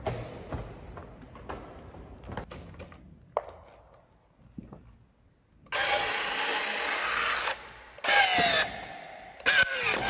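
Plastic sheeting rustling with scattered knocks as PE lagging is rolled onto a wooden cable drum. Then a battery-powered strapping tool runs on a green plastic strap: one steady motor run of about two seconds, then two shorter runs that fall in pitch as they wind down, the tool's tensioning and sealing cycle.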